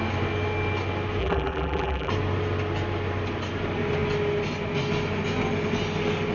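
Deutz-Fahr Agrotron 150.7 tractor's six-cylinder diesel engine running steadily under load while pulling a reversible plough, heard from inside the cab: a low drone with a steady whine over it.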